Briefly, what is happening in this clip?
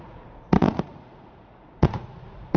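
Aerial firework shells bursting in a continuous barrage of sharp bangs, each trailing off in an echo.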